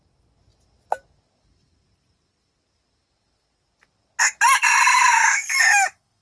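A red junglefowl cock crowing once, under two seconds long: two quick opening notes and then a longer drawn-out part. About a second earlier there is a single short click.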